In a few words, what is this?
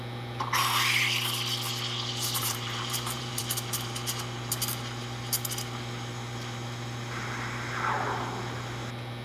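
espresso machine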